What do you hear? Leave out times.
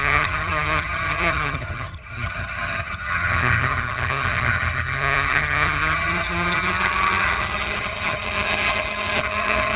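Racing kart engine at full race pace, heard from on board.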